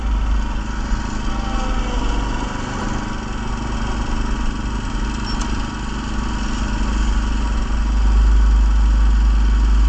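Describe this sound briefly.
Small gasoline engine of a walk-behind airless line striper running steadily.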